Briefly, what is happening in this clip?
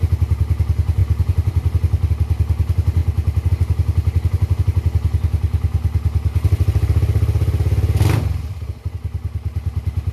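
Suzuki single-cylinder motorcycle engine with reground racing camshafts and readjusted cam timing, idling steadily.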